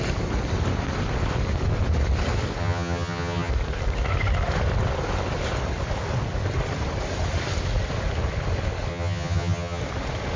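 Wind buffeting the microphone with a heavy, uneven rumble, over choppy harbour water lapping and splashing against the rocks of a stone breakwater.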